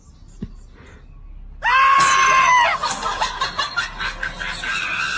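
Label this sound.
scream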